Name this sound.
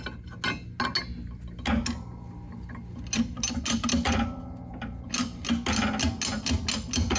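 metal parts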